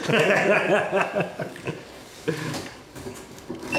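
Indistinct voices in a small room, cut off abruptly at the end.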